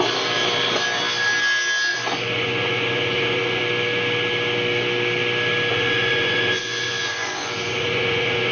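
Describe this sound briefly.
Table saw running and ripping wooden blocks into 3/4-inch sticks, one cut after another, a steady motor whine under the rush of the blade through the wood.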